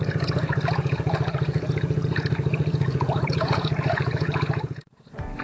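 A small engine running steadily with a fast, even pulse, over water trickling and dripping; it cuts off abruptly about five seconds in.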